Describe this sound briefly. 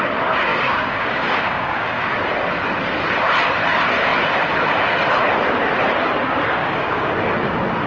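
Hawker Hunter's single Rolls-Royce Avon turbojet at takeoff power during the takeoff roll and lift-off.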